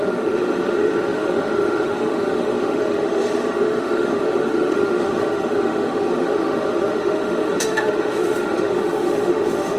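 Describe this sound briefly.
Singer 241-12 industrial lockstitch sewing machine stitching a folded leather strip.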